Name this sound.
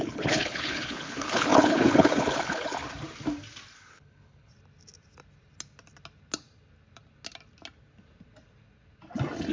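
toilet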